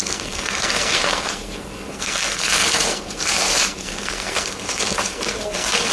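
Thin plastic and paper lining crinkling and rustling as hands peel it off a cake, in irregular bursts that grow louder near the end.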